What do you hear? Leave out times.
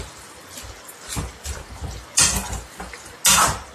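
A spoon stirring thick fish curry in a metal kadai, scraping and knocking against the pan in irregular strokes.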